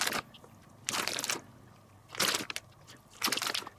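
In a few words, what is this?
plastic bag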